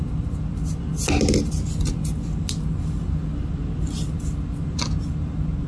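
Small hard objects being handled: a short clatter of several clicks about a second in, then a few single clicks, over a steady low hum.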